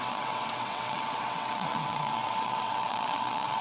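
Cuisinart food processor motor running steadily, blending a thick chicken, egg and Parmesan mixture into a paste: an even whirring hum with a steady high whine.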